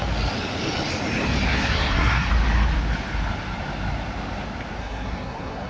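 A minibus and a car driving through deep floodwater, their tyres throwing up a rushing splash of water over a low engine rumble. The sound fades as they move away.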